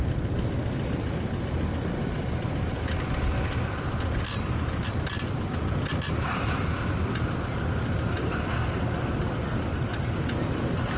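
Ilyushin Il-76TD's four Soloviev D-30KP turbofan engines rumbling steadily at takeoff power as the jet climbs away, with a few sharp crackles about three and a half to six and a half seconds in.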